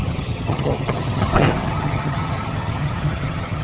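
The cab door of a 2018 Isuzu FRR truck is swung shut with a single loud clunk about one and a half seconds in, over a steady low rumble.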